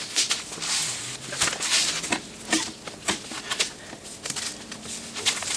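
Handling noise at a workbench: scattered light clicks and knocks of a steel windshield frame and hand tools being moved and worked, over a soft rustle.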